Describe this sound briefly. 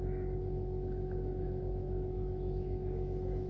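A steady low hum with a constant mid-pitched tone, and faint scrapes of a metal spatula stirring chopped onions in an aluminium kadai.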